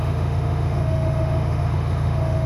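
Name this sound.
backhoe loader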